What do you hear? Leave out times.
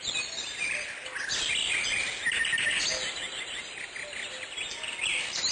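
Songbirds singing, with quick trills and short high chirps overlapping one another.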